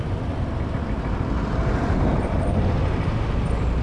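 Riding noise on a moving scooter: steady wind and road rumble with the scooter's small engine running.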